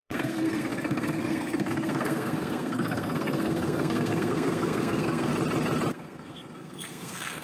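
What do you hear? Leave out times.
A motor running loudly and steadily with a fast buzzing, engine-like sound.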